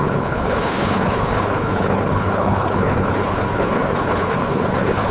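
Domestic cat purring steadily, a low continuous rumble.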